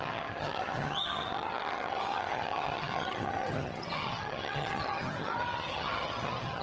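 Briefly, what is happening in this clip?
A basketball being dribbled on the hardwood floor of a large, echoing gym, under the steady chatter and shouts of a crowd and players.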